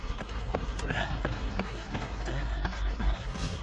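A runner's footfalls on tarmac and his breathing, over a steady low rumble.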